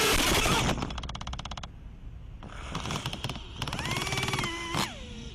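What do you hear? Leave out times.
Brushless motors of a KingKong 90GT micro quadcopter, heard through its onboard camera.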